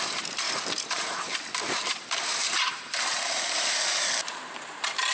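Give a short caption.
Skateboard wheels rolling over street pavement: a rough, steady rumble that breaks off and resumes abruptly several times.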